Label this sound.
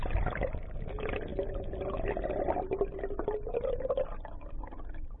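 stream water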